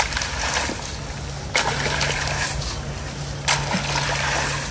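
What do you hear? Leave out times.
Long-handled tool jabbed and raked through shallow flood water and soaked leaves, sloshing and scraping.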